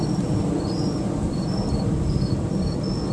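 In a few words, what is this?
crickets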